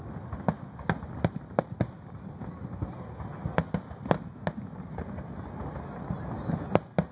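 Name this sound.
fireworks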